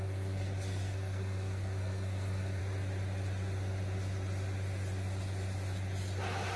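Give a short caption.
Truck-mounted borewell drilling rig's engine running steadily, with a rushing hiss of air and cuttings blowing from the bore.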